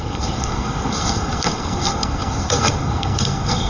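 A few light plastic clicks, the clearest a little after a second in, near three seconds and a moment later, as the flip-up face cards of a Guess Who game board are tapped or flipped down.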